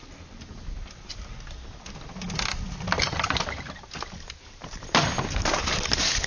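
Mountain bike rattling and clattering over the wooden slats of a ladder bridge and teeter-totter, then a loud crash about four and a half seconds in as bike and rider fall off the wooden teeter-totter, followed by a few more heavy knocks.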